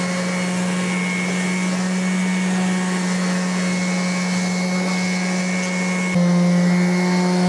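Yasuka electric orbital sheet sander with 80-grit paper running steadily against a wooden table top, together with a vacuum cleaner drawing off the sanding dust. The sound steps up a little louder about two-thirds of the way through.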